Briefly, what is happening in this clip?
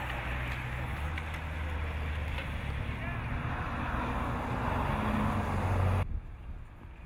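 Race escort motorcycle passing close.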